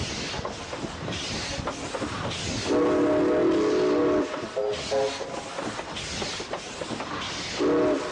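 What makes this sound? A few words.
steam locomotive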